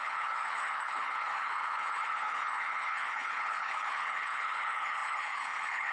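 Steady, even hissing whir of a radio-controlled hydraulic forklift's electric hydraulic pump and drive motor running as it carries a raised pallet, holding level with no strokes or changes.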